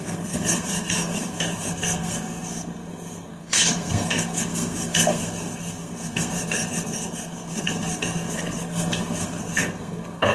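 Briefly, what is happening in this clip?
Wooden rolling pin rolling out dough on a flour-dusted granite counter: soft rubbing and scraping, broken by scattered knocks and taps as the pin and hands touch down on the stone. A faint steady hum runs underneath.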